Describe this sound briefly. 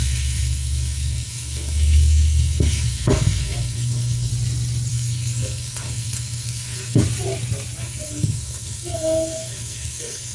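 Broccoli and potatoes sizzling in a stainless steel skillet: a steady soft hiss of frying, with scattered knocks and scrapes of a wooden spatula against the pan.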